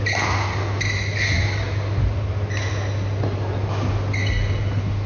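Badminton shoes squeaking sharply on the court mat several times, with sharp racket-on-shuttlecock hits about half a second in and a louder one near the end. A steady low hum runs underneath.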